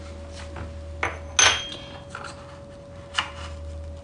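Crockery and a spoon clinking while seasoning is added to a dish: one sharp, ringing clink about one and a half seconds in, with a few softer taps around it, over a faint steady hum.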